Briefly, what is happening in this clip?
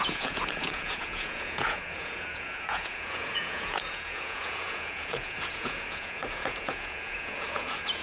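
Knife clicking and scraping against a plastic cutting board as fish is filleted. Birds chirp over a steady high drone in the background.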